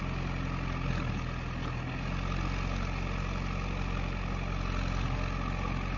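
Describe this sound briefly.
JCB 3DX backhoe loader's diesel engine running steadily as the machine works.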